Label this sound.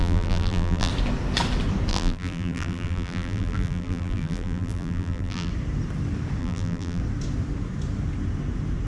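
footsteps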